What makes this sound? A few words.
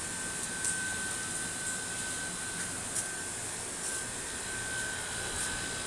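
steady noise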